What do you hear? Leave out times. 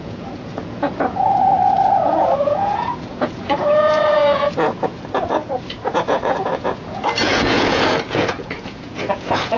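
A flock of domestic chickens clucking and calling, many birds at once, with short sharp clicks in between.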